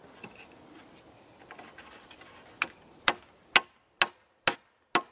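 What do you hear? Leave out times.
A T-handle hand auger boring into a log.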